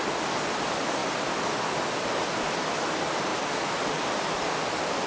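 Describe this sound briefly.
Steady rushing of a fast river current: an even, unbroken hiss of flowing water.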